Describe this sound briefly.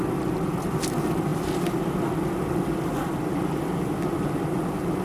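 Honey bees at a hive humming steadily, a dense low drone that does not change.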